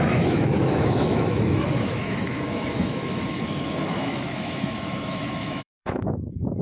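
The rocket motor of a just-launched surface-to-air missile roars away as a steady rushing noise that slowly fades. About five and a half seconds in it cuts off, and a few sharp cracks follow.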